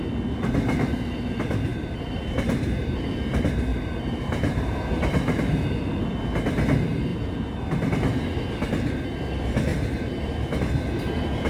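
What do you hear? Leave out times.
Container freight train wagons rolling past close by: a steady rumble with repeated clicking of the wheels over the rail joints, and thin high squealing tones from the wheels that come and go.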